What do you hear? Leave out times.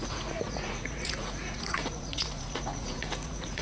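Close-up eating sounds: a person chewing a mouthful of rice, with small irregular clicks and smacks of the mouth, while fingers mix rice with mashed taro leaf on the plate.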